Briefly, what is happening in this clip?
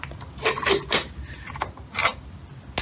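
Light metallic clinks and clicks of a strut's upper spring seat and a compressed steel coil spring knocking together as the seat is pried up off the strut: a few scattered clinks.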